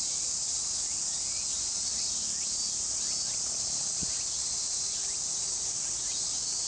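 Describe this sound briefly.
A steady, high-pitched chorus of cicadas singing in the trees.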